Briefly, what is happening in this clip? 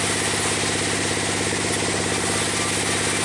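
Log bandsaw mill running steadily, with a constant engine-like hum and rattle, while sawing a log into beams.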